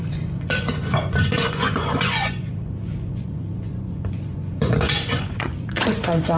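Metal spoon clinking and scraping against an aluminium foil baking tray as béchamel is spooned into it, in clattery bursts with a quiet stretch in the middle.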